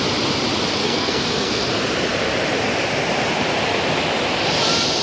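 Water rushing steadily over a small concrete weir in a channel.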